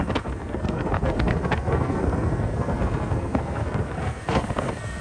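Wind buffeting the microphone on a boat at sea, a loud steady rumble broken by many irregular sharp knocks.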